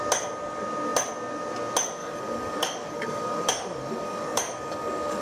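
Hammer blows struck at an even pace, six in all, a little under one a second, each sharp and short, over a steady faint hum.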